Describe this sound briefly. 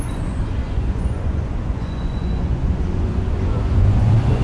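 Street traffic: a steady low rumble of motor vehicles on the adjacent road.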